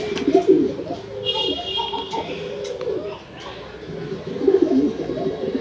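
Indian fantail pigeon cooing: repeated low coos that waver up and down in pitch, with a brief thin high-pitched tone about a second in.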